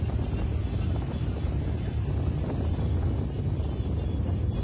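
Dozens of small motorcycles riding together in a caravan, their engines blending into a steady, dense rumble, with wind buffeting the microphone.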